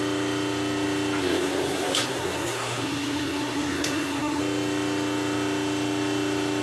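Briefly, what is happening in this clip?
Hydraulic power pack's 5-horsepower 440-volt electric motor and pump running with a steady hum while the forging press works, with a few sharp clicks along the way.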